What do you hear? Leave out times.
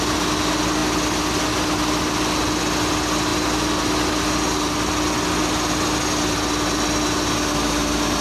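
Diesel engine of a Mack Granite garbage truck running steadily with a constant drone.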